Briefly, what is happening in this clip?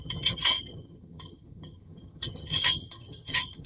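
Steel T-post being driven into the ground with a hand post driver.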